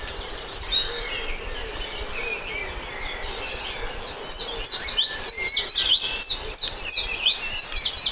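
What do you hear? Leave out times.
Spring woodland birdsong.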